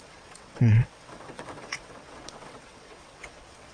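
A man's voice making one short murmur about a second in, followed by faint scattered ticks and soft patter.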